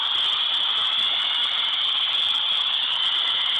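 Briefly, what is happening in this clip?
Harsh, high-pitched screeching noise from the soundtrack, held steady and loud without a break, played through a Nintendo DSi's small speaker.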